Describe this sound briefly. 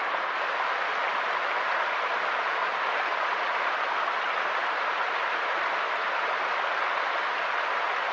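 Mountain stream rushing over rocks: a steady, even wash of water sound, bright and hissy with little low rumble.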